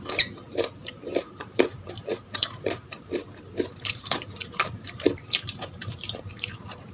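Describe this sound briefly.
Crunching and chewing of raw green mango slices.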